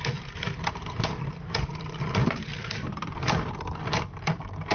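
Two Beyblade Burst tops spinning in a plastic stadium, clashing with irregular sharp clicks and clacks against each other and the stadium walls.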